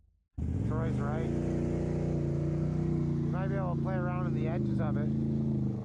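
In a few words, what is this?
ATV engine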